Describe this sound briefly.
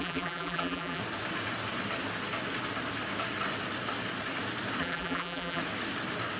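Candy pillow-packaging (flow-wrap) machine running steadily, a dense even mechanical noise with a low hum and a faint steady whine.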